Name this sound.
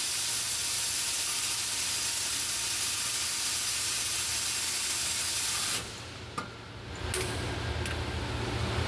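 air tool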